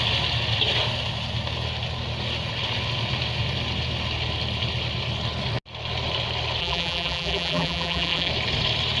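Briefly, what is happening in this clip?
Chili paste with stingray pieces sizzling steadily in an aluminium wok.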